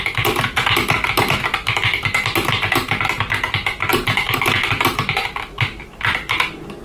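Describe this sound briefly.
Continuous fast typing on a GK61 60% mechanical keyboard fitted with Gateron optical Red linear switches.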